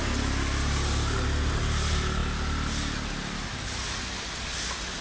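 A motor scooter passes on a wet street, its engine hum fading away about three seconds in, over the steady hiss of falling rain.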